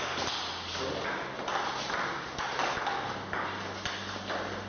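Table tennis balls clicking on tables and bats, many quick bounces overlapping from several tables in play at once, over a steady low hum.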